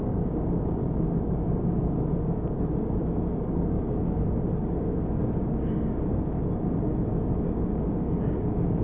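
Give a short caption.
Steady low rumble of a car in stopped traffic, heard from inside the cabin.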